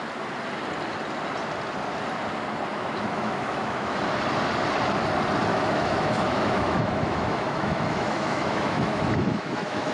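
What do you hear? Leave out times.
Diesel engine of a Kenworth semi tractor pulling a trailer at low speed, growing louder as it approaches and turns past.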